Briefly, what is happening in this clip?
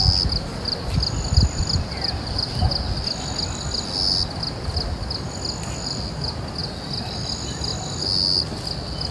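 Insects trilling in a steady, fast-pulsing high-pitched chorus.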